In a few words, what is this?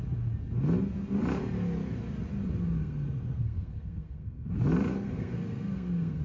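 car engine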